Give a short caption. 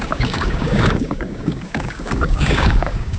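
Small waves slapping and splashing irregularly against the hull of a drifting jet ski, over a low rumble of wind on the microphone.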